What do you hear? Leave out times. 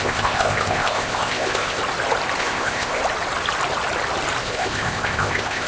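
Steady bubbling and trickling of aquarium water from a rising curtain of air bubbles and a small filter pump.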